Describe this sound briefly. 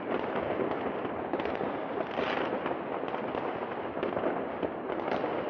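Dense, unbroken barrage of fireworks rockets and firecrackers going off all around: constant crackling and popping, cut through by frequent sharper bangs and a few short whistles.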